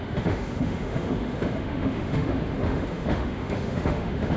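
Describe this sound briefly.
InterCity 125 High Speed Train coaches rolling past, their wheels clicking over the rail joints in a steady rhythm over a low rumble.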